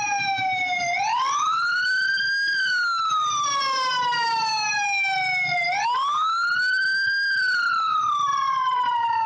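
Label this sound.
siren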